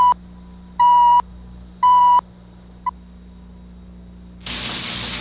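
Three short, loud, identical cue beeps on a broadcast videotape leader, about one a second, then a faint blip, over a low hum. About four and a half seconds in, frying food starts sizzling.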